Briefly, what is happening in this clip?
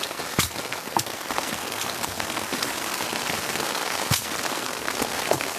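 Heavy rain falling steadily, with scattered sharp ticks and knocks over the steady noise of the rain.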